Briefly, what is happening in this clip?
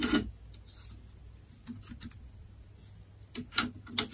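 Chuck key turning in a lathe's three-jaw chuck with a short metallic scrape, with the lathe motor stopped. A few light clicks follow.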